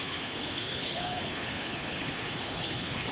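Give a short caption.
Steady, even noise of city street traffic.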